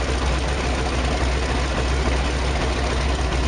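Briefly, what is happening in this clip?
A DC-3's Wright Cyclone R-1820 nine-cylinder radial engine idling steadily and loudly after start, on its first run following heavy maintenance.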